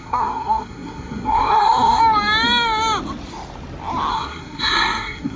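Baby crying: short fussing sounds, then one long wavering wail about one and a half seconds in and a short, sharp cry near the end, played back through a phone's speaker.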